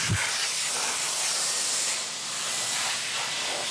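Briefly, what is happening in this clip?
Handheld cordless electric jet blower blowing a steady rush of air, drying water off a car's body panels.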